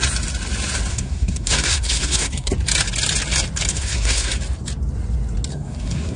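Paper towel crinkling and rustling as it is handled around an ear of corn, easing off about five seconds in.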